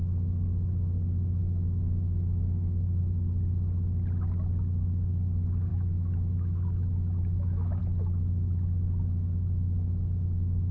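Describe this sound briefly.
A steady low mechanical hum that holds the same pitch and level throughout.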